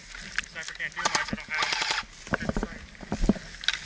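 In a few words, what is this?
gear rustling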